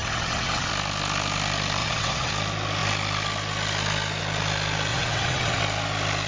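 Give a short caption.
Swaraj tractors' diesel engines working hard under load as they haul loaded trolleys up a muddy slope, a steady heavy engine note.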